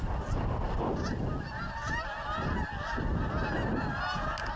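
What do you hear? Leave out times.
A large flock of wild geese honking continuously overhead, under a low wind rumble on the microphone.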